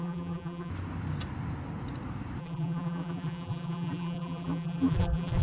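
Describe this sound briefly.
A wire-mesh bird cage trap being handled and set.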